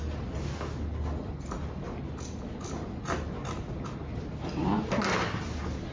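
Scissors snipping through flat black elastic band, with small clicks and rustles of the elastic and tape measure being handled on a cutting mat. About four and a half seconds in comes a louder, brief rustling swish as the elastic is pulled across the table.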